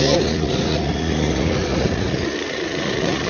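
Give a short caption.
Quad bike engine revving.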